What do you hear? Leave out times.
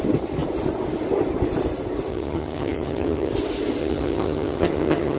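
Passenger train running on the rails, with the rumble and clatter of its wheels.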